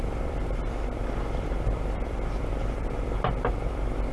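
A car's engine idling, a steady low hum heard from inside the cabin through the dashcam's microphone. Two short sharp taps, a quarter second apart, come about three and a half seconds in.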